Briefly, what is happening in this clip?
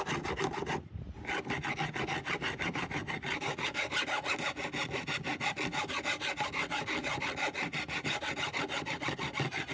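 Flat metal hand file rasping back and forth over the cut edges of a bamboo tube in quick, repeated strokes, with a few short pauses, smoothing the edges to a finish.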